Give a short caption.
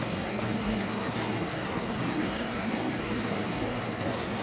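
Muddy flash-flood torrent laden with stones and debris rushing down a rocky stream channel: a steady, unbroken rush of water.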